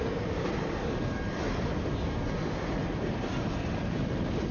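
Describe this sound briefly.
Herzog ballast hopper cars rolling past on steel rail: a steady rumble of wheels on track.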